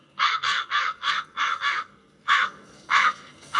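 Crow cawing: about ten harsh caws, one, then a quick run of six, then three spaced out.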